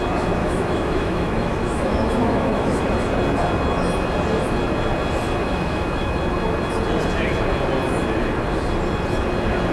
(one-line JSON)
{"title": "Flushing Meadows Corona Park, Queens, NY, USA - Panorama Of The City Of New York 1", "date": "2017-03-04 14:45:00", "description": "Standing under the flight path of a model plane landing and taking off from a model LaGuardia Airport in the Panorama of The City of New York Exhibit in The Queens Museum", "latitude": "40.75", "longitude": "-73.85", "altitude": "10", "timezone": "America/New_York"}